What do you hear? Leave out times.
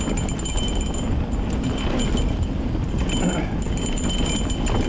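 Nukeproof Giga 297 carbon mountain bike descending a trail: a steady rush of tyres on dirt, wind and suspension working, with light metallic rattling and a high buzz that comes and goes.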